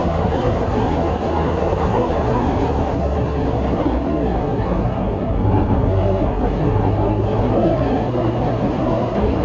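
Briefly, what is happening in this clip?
Steady rumble of a car driving along a winding road, picked up by a camera on its bonnet.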